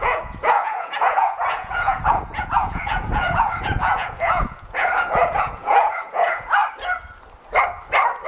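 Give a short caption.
A group of kennelled dogs and puppies barking and yipping without pause, many barks overlapping into one continuous chorus.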